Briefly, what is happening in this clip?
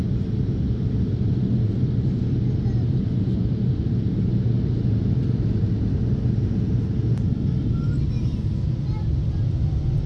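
Steady low cabin roar of a jet airliner in descent: engine and airflow noise heard from inside the cabin.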